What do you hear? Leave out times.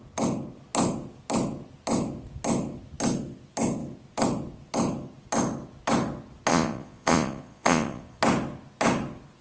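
Hammer striking a hand drill fitted with a half-inch bit, drilling a bolt hole by hand into very hard concrete.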